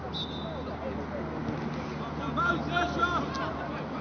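Distant shouts and calls from footballers and touchline spectators across an outdoor pitch, with a brief high whistle tone near the start and a low steady hum underneath.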